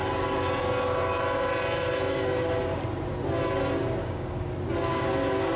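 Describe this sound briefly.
Union Pacific GE ET44AH freight locomotive's air horn sounding for a road crossing: three long blasts with short breaks between them.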